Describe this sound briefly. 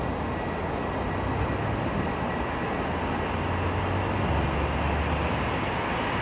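Turboprop airliner, an Aer Lingus Regional ATR 72, climbing away after take-off.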